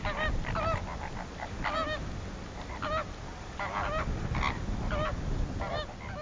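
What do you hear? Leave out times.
A flock of greater flamingos honking during their group courtship display: many short calls overlapping, over a low rumble.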